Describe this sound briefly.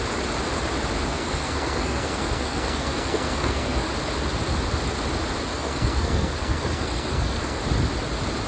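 Shallow, fast-flowing muddy stream rushing steadily over riffles.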